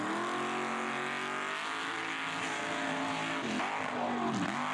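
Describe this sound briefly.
Mega truck engine revving hard.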